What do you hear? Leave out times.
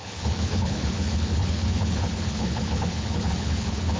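Belanger Saber touchless car wash heard from inside the car's cabin.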